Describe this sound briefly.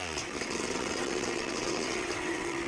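Freestyle motocross dirt bike engine running under the rider, the throttle rolled on and off.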